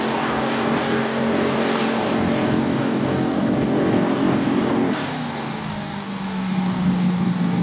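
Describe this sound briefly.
Supercharged V8 dragster running at full throttle as it launches and pulls away down the drag strip, its engine pitch shifting through the run.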